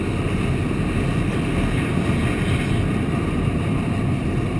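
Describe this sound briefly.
Steam-hauled passenger train rolling across a steel truss railway bridge: a steady rumble of wheels and cars.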